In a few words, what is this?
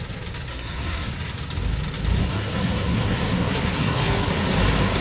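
truck engine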